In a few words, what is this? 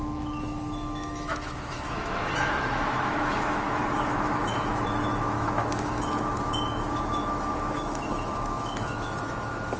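film soundtrack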